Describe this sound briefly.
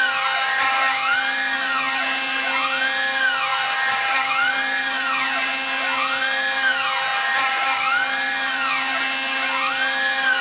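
CNC router spindle at 18,000 rpm with an end mill climb-milling a circular pocket in aluminum plate.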